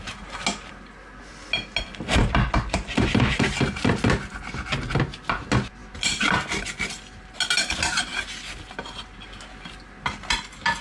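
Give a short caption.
Knife and fork cutting into and scraping against a baking dish while portions of toad in the hole are served, with irregular clinks of metal on the dish, busiest in two stretches.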